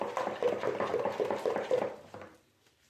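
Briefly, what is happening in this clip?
Wooden spoon stirring a thin liquid batter mixture in a bowl.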